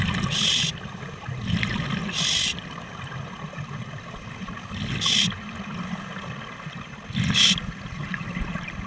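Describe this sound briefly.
Scuba breathing recorded underwater.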